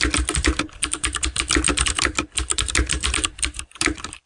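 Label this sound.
keyboard typing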